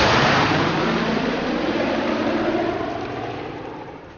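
Propeller aircraft engines droning: a steady low hum under a rushing noise that fades away over the last couple of seconds.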